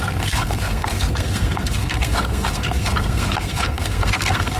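Fishing pellets stirred by hand in a plastic bait tub, coated with a liquid glug: irregular clicking and rattling as the pellets knock against each other and the tub walls.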